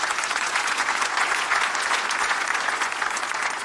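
Large church congregation applauding: many hands clapping at once, swelling quickly at the start and fading near the end.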